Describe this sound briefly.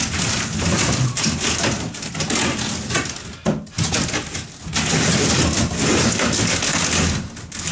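Corrugated cardboard bed sections being handled and pushed into place on the floor, with steady scraping and rustling of cardboard broken by a few brief pauses.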